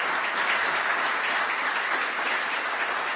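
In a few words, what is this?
audience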